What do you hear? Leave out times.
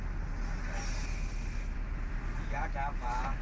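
Steady low engine drone and road noise of a Mercedes-Benz coach bus heard from inside the passenger cabin as it drives.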